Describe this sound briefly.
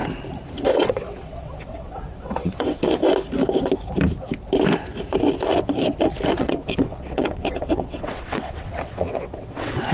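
Hand fumbling among plastic parts and the wiring harness in a cramped engine bay.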